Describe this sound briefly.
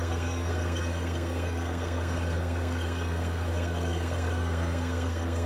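Truck-mounted borewell drilling rig running at a steady load while drilling, a loud constant engine drone with a strong low hum and no change in pace.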